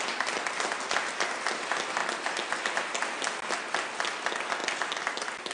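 A congregation applauding: many hands clapping together in a dense, steady patter.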